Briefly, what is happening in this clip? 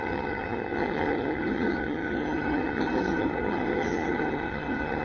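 Union Pacific mixed freight train rolling through a grade crossing, a loud steady rumble and clatter of freight-car wheels on the rails.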